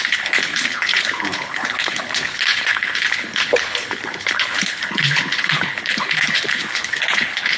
Loch Moidart - Alpheidae (pistol shrimp) Before a Storm
Recorded with an Aquarian Audio h2a hydrophone and a Sound Devices MixPre-3 (mono)
UK